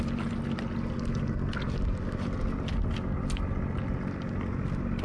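Small boat's motor running steadily, with scattered light knocks and clicks over it.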